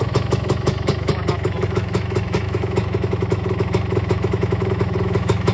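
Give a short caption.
1977 Yamaha IT250's single-cylinder two-stroke engine idling steadily with an even run of firing pulses. It runs quietly, without piston slap, on a freshly rebuilt top end with .002" piston-to-cylinder clearance.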